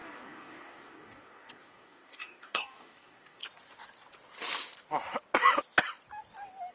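Wind on the microphone dies away, then come light clicks and a clink of tableware being handled. About four and a half seconds in there is a short run of harsh coughs and throat clearing, the loudest sound here.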